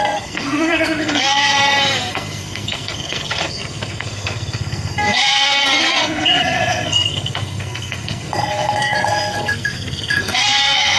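Garut sheep bleating: three loud, wavering bleats about four seconds apart, with fainter bleats from other sheep in between.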